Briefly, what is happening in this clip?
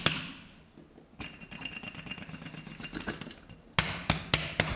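Metal parts of a stovetop moka pot knocking and clattering against each other and a steel sink as the pot is taken apart and rinsed. There are clusters of sharp knocks with splashing water between them.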